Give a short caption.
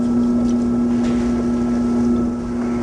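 Steady electric hum of a potter's wheel motor running as the wheel spins.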